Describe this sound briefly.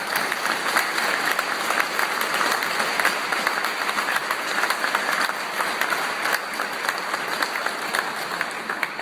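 Audience applauding.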